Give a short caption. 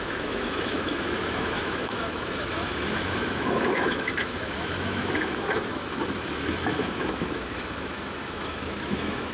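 Forklift engine running steadily.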